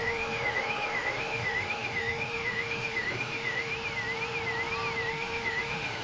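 Mil Mi-24 helicopter's twin turboshaft engines running on the ground before takeoff: a loud, steady rushing noise with a steady whine. A fainter high warbling tone rises and falls about twice a second through most of it.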